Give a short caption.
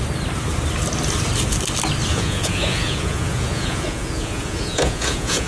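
Kitchen knife cutting a red onion on a wooden chopping board: a few sharp knocks of the blade against the board.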